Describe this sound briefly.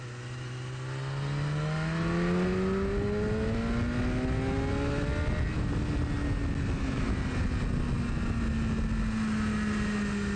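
Sport motorcycle engine heard onboard, held in third gear.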